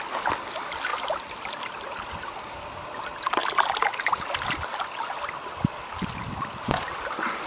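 Shallow water splashing and sloshing irregularly as carp fillets are rinsed by hand at the water's edge, busiest about three and a half seconds in, with a few small clicks and knocks.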